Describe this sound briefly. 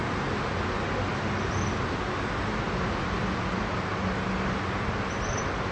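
Steady outdoor background noise with a faint low hum and a few faint, brief high chirps.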